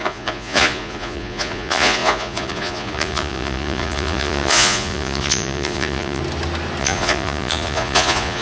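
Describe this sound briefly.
Hard plastic clicks and knocks as the side cover of a Brother HL-L2321D laser printer is pressed and snapped back onto the chassis. A handful of sharp, louder knocks stand out among lighter handling clatter.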